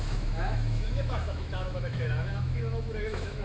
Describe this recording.
garbage man doing their work, talking, moving about their truck and another group of locals talking. (binaural)